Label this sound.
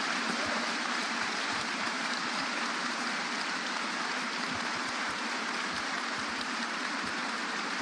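applause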